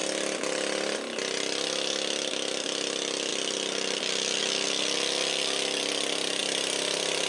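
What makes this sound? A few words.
tractor engine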